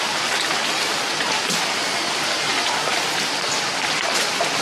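Steady outdoor hiss with scattered small ticks and one sharp click a little under two seconds in.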